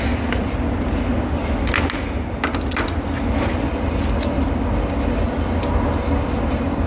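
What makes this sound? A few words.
lathe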